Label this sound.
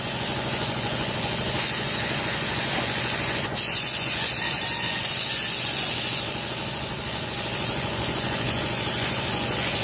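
spray gun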